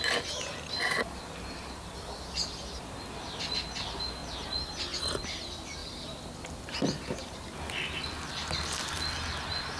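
Birds chirping faintly, short high chirps repeating every second or so over a low steady hum, with one sharp knock about six and a half seconds in.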